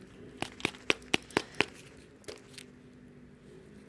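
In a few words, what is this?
hammer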